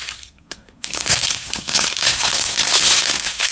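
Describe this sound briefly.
Clear plastic strip of diamond painting drill pockets crinkling as it is handled and turned, in several bursts with short pauses, the round resin drills shifting inside.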